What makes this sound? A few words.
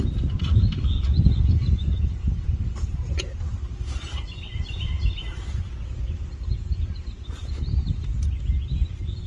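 mower parts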